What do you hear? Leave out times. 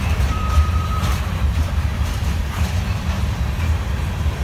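Freight cars of a CN manifest train rolling past: a steady low rumble of wheels on rail with faint clicks.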